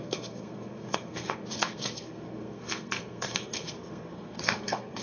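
A tarot deck being shuffled by hand: many short, irregular card clicks and flicks, some in quick clusters.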